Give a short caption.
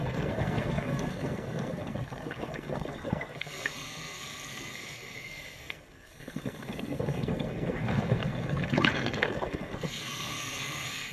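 Scuba diver breathing through a regulator underwater.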